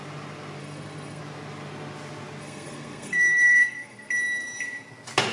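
Samsung MS23K3513AW microwave oven running with a steady hum for its last few seconds, then stopping and sounding two high beeps as the cycle ends. About a second later the door latch clicks sharply as the door is pulled open.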